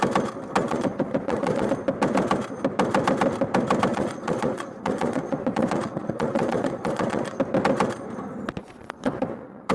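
M2 Browning .50 caliber heavy machine gun firing in rapid bursts of one to two seconds with short pauses between, five bursts in a row, then a lull of about two seconds and one more short burst at the end.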